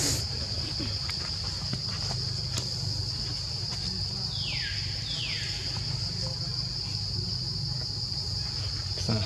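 Insects in the forest keeping up a steady, high-pitched, unbroken drone, with two short downward-sliding calls about four and a half seconds in.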